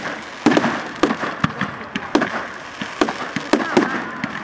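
Fireworks going off: an irregular string of sharp bangs and crackles, about two or three a second.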